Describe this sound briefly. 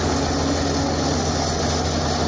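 Komatsu D61EX bulldozer's diesel engine running steadily.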